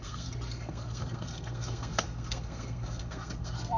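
A spoon scraping thick puree out of a plastic blender jar and stirring it into a pan, faint with a few light clicks, over a steady low hum. A steady two-note tone comes in near the end.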